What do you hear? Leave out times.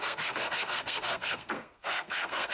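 Hand backsaw cutting through a 12 mm timber board held in a mitre box, with rapid, even back-and-forth strokes.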